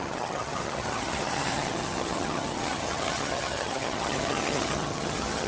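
Surf washing in the shallows of a sandy beach, a steady rush of water, with some wind on the microphone.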